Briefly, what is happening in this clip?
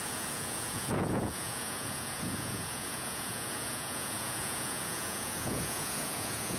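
Super typhoon winds and heavy rain: a steady, loud rushing roar.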